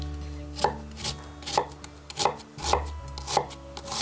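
Large kitchen knife chopping an onion on a wooden cutting board: about seven sharp knocks of the blade on the board, a little over half a second apart.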